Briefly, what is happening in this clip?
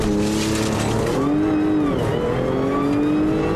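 Supercharged 3.0-litre V6 of a tuned Audi S4 launched hard from a standstill, heard from inside the cabin.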